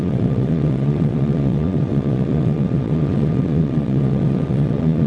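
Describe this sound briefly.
Steady cabin noise inside an Embraer E170 airliner climbing after takeoff: a deep, even roar of its GE CF34 turbofan engines and the airflow, with a thin steady whine above it.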